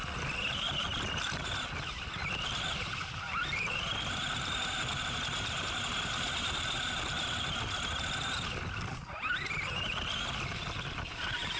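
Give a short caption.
Arrma Granite 4X4 RC truck's electric motor and drivetrain whining, rising in pitch again and again as the throttle is punched while it slides on snow, heard from a camera mounted on the truck, over a steady low rumble.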